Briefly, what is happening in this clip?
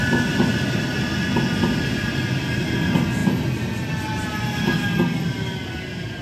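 Metrolink M5000 light-rail trams passing close by.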